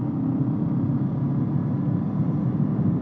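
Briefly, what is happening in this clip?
Motorcycle engine running under way at town speed, its pitch stepping up and down with the throttle, over a steady rush of riding wind.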